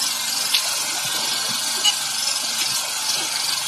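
A small engine aboard a fishing boat running steadily at idle, a low even hum. A couple of brief knocks come through, about a second in and about two seconds in.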